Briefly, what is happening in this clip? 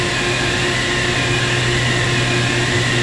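Steady drone of wire-plant machinery: a constant low hum with a high whine that wavers up and down in a regular rhythm.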